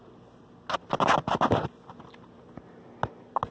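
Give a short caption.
A few light clicks.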